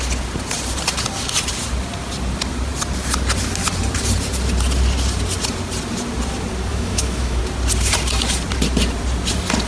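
Yellow origami paper rustling and crinkling under the fingers as it is folded and creased, in scattered soft crackles with a denser run of them about eight seconds in.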